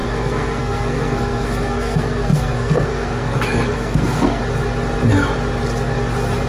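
Fingers pressing and smoothing wallpaper into an inside corner, a few faint short taps and rustles over a steady low hum.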